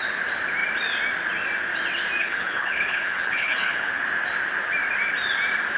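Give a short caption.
Woodland songbirds calling and singing, many short overlapping chirps, over a steady high-pitched hum.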